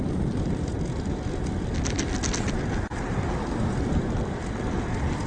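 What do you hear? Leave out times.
Wind buffeting the microphone of a bicycle-mounted camera together with tyre and road rumble while riding, the rush growing a little as the bike picks up speed.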